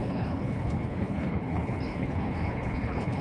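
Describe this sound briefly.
Running noise inside a Kyushu Shinkansen N700 series 8000 car: a steady low rumble with a faint high steady tone above it.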